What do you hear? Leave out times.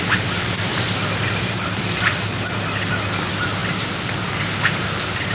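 Wild birds calling.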